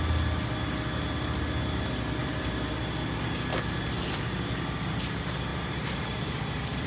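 Steady drone of a crane's engine running as it holds a rooftop HVAC unit on its slings; a deep rumble at the start eases off about half a second in.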